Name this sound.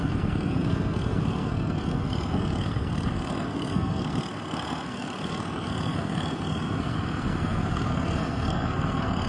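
tractor engine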